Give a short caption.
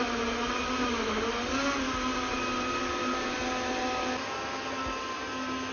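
Personal bullet-style blender running, its motor blending milk, banana and ice cream into a smoothie; the whine wavers in pitch early on.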